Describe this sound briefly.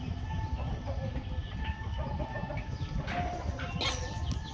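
Outdoor ambience of birds calling, many short high calls and short held notes repeating throughout, over a steady low rumble.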